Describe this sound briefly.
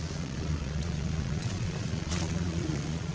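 Steady low rumble and hiss of outdoor background noise.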